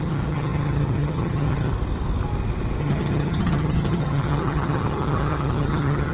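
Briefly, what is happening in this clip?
Steady wind rush on an action camera's microphone while riding a scooter at road speed, with road and scooter engine noise underneath.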